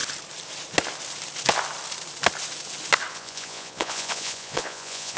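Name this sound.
knocks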